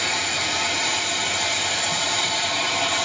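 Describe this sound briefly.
Steam locomotive hissing steadily, with a whirring mechanical note and no change in level.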